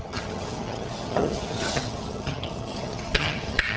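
Plastic egg trays being handled and set down on a table: a few light knocks and clatters, the sharpest two near the end, over a steady low hum.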